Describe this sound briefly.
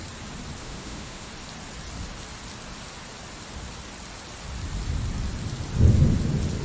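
Steady pouring rain with rolling thunder.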